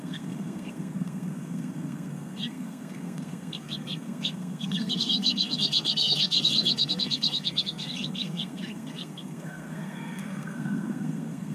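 A songbird gives a loud, rapid trill of evenly repeated high notes, lasting about three seconds, starting about five seconds in. Scattered short chip notes come before and after it.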